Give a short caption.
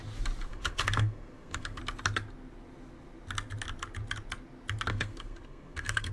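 Computer keyboard keys clattering in short, irregular bursts.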